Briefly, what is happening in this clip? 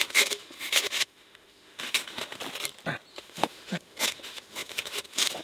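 Cut branches and brush being pulled off the logs and thrown aside: repeated bouts of leaves rustling and twigs crackling.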